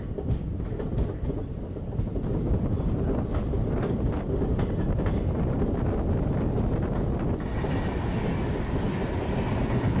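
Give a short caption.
Indian Railways train running on the track.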